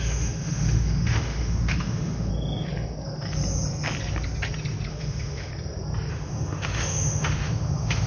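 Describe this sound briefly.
Night insects chirping in a steady, high-pitched chorus over a low rumble, with a few faint clicks.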